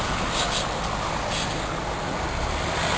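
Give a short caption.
Steady rushing engine noise of a departing aircraft climbing away after take-off.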